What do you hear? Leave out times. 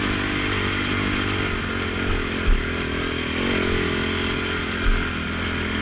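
Honda TRX450 quad's engine under way on a dirt trail, its pitch rising and falling with the throttle, with a few sharp knocks from bumps. Later it settles into a steadier note at cruising speed.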